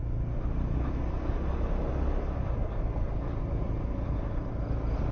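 Motorcycle being ridden along a road, its engine and the wind and road noise blending into a steady rumbling rush on a handlebar-mounted phone microphone. The sound cuts out completely for a moment near the end.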